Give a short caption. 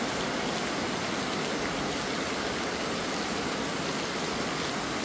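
Heavy rain pouring down steadily in an even hiss.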